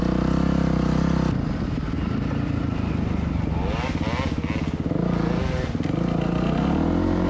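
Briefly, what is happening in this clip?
Kawasaki KX450F single-cylinder four-stroke dirt bike engine heard from on board while riding off-road, revving up and falling back again and again as the rider accelerates, shifts and rolls off, with wind rushing over the camera.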